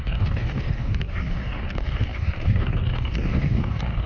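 Wind buffeting the microphone over the steady hiss of heavy rain on a lake, with scattered sharp ticks.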